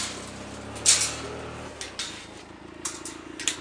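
A side-by-side UTV engine idling, fading out about two seconds in, with a few sharp clanks.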